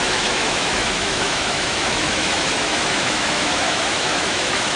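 Whitewater rapids of the Düden river rushing over rocks: a loud, steady, unbroken rush of water.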